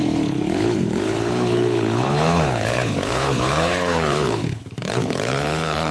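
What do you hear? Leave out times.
Racing ATV engines revving up and down again and again, the pitch rising and falling with the throttle.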